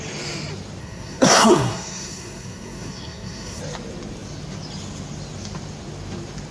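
A person coughing once near the microphone, about one and a half seconds in: a sudden loud burst with a quick second push just after it.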